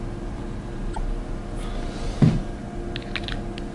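A few quick, faint plastic clicks from fingers handling a small USB-stick spy camera, over a steady low hum.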